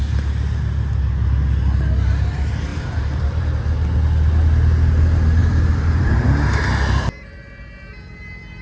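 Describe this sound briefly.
Engines of a slow convoy of sports cars and hot hatches rumbling as they roll past.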